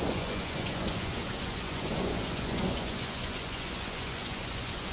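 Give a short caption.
Steady rain falling, with rolling thunder over it.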